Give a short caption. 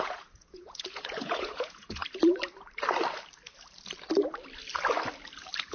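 Kayak paddle strokes: the blades dipping into still swamp water.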